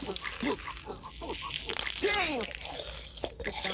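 Close-up crunching and biting of sugar-coated candy: a run of short crisp crunches. A brief voice sound with falling pitch comes a little past halfway.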